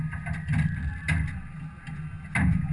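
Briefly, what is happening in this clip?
Steady low hum of an aluminium fishing boat at rest on the water, with sharp knocks on its hull or deck.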